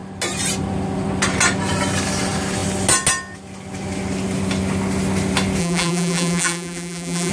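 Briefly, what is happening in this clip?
Scrambled eggs sizzling on a steel flat-top griddle while a metal spatula clanks and scrapes on the plate.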